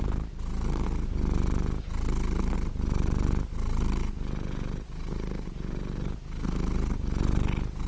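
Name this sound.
cat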